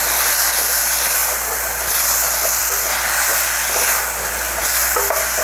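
Browned chicken thighs sizzling and steaming in a hot stainless-steel pan just deglazed with a couple of spoonfuls of liquid, stirred with a wooden spatula. There is a steady hiss, with a few light knocks of the spatula against the pan about five seconds in.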